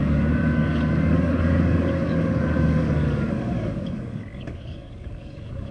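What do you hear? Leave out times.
Distant tractor engine running steadily.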